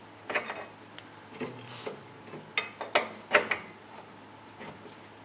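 Several irregular sharp metal knocks with scraping and rubbing between them as a C3 Corvette rear strut rod is forced into its mount. The loudest knocks come about three to three and a half seconds in.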